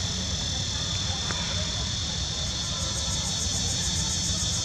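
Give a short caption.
A steady chorus of insects: a continuous, high-pitched chirring from many insects at once, over a low steady rumble.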